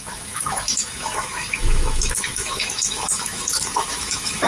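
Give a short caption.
Vegetable pitha deep-frying in a pan of hot oil.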